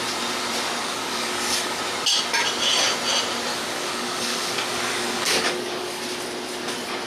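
Steady hum of a shaved-ice machine as a pineapple half piled with shaved ice is handled in and out of its metal cabinet. A few sharp clicks and clatters come about two seconds in, and a single loud knock a little past halfway.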